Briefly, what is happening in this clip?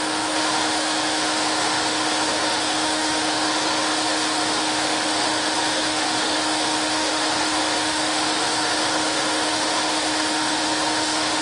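Film projector running steadily: a constant motor whir with a steady hum, unchanging throughout.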